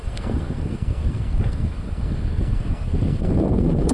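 Wind buffeting the camera microphone, giving a low, uneven rumble.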